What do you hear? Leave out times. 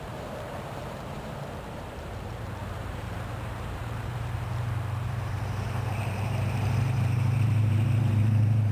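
Steady outdoor rush of a wide river and wind.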